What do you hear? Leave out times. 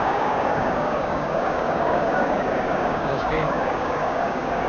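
Large football stadium crowd roaring, the noise rising and falling in waves, with a few louder individual shouts.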